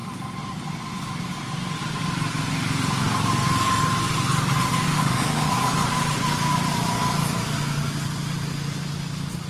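A motor vehicle passes by: its engine sound grows louder, peaks about halfway through and fades away, with a steady low hum and a faint whine that drops slightly in pitch as it goes.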